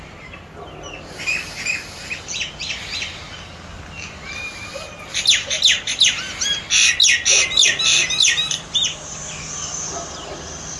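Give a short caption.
Small birds chirping.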